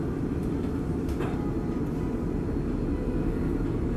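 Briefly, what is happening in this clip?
Downtown Line MRT train's door-closing warning tone cutting off.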